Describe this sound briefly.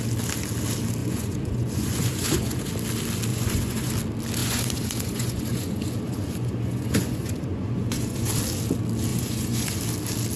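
Thin plastic bread bags crinkling and rustling as they are handled, with a few light clicks, over a steady low background hum.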